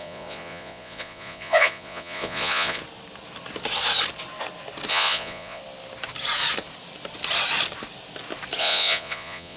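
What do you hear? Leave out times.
Cordless drill-driver driving pocket-hole screws into plywood.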